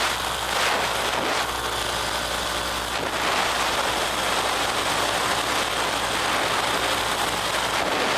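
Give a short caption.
Engine of a small aircraft running steadily in flight, with wind rushing over the microphone.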